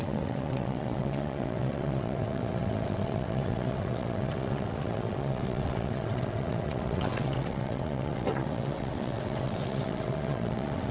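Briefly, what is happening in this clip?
Engine and road noise heard from inside the cabin of a vehicle in motion.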